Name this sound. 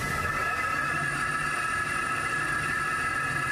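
lathe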